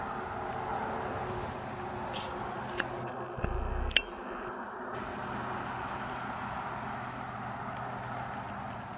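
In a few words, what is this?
insects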